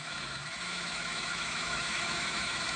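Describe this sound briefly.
Oster countertop blender motor running, chopping whole peanuts, tomatoes and chiles in water into a sauce.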